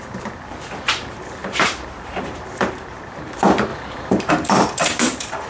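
Hands and a tool clicking and clacking against the oil filter housing cap of a Toyota 1GR-FE V6 as the cap is loosened. A few light knocks come first, then a quick run of sharper clacks after about four seconds.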